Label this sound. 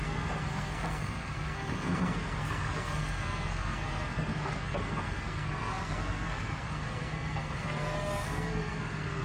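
excavator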